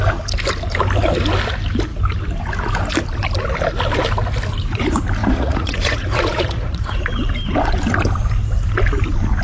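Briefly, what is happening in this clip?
Kayak being paddled on a slow river: irregular small splashes, drips and trickling water from the strokes, with light clicks and knocks.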